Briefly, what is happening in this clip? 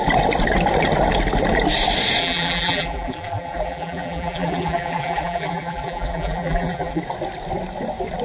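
Scuba diver breathing through a regulator underwater.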